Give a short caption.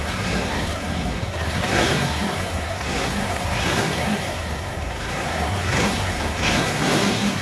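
Air-cooled single-cylinder motorcycle engine running and revved up several times, with a frog-like metallic "tar tar tar" rattle from the engine balancer. The rattle comes from hardened balancer rubbers and a broken balancer spring.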